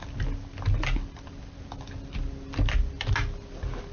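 A handful of faint, separate clicks from working a computer keyboard and mouse, the loudest near the end, over a faint steady hum.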